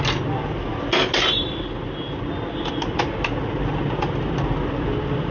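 Hard plastic clicks and knocks as parts of a disassembled ink-tank printer are handled by hand, with a louder double clack about a second in and a few light ticks around the middle, over a steady low hum.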